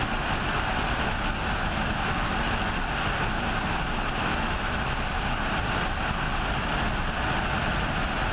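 Helicopter in flight: steady, loud rotor and engine noise.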